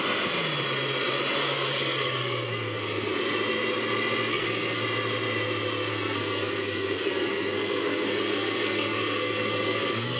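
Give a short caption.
A 2013 BMW M5 (F10) twin-turbo V8 through a RacePrecision GTS stainless exhaust, doing a full-throttle pull on a chassis dyno.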